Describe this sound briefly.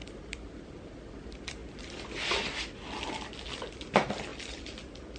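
Rustling and crinkling of packaging as a cardboard product box is unpacked, with scattered clicks and knocks of the contents.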